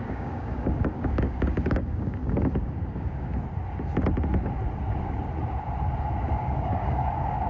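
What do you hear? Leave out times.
Electric train running, heard from inside a passenger car.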